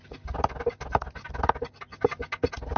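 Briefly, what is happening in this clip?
Kitchen knife rapidly mincing lemongrass on a wooden chopping board: quick runs of blade strokes knocking on the wood, with brief pauses between runs.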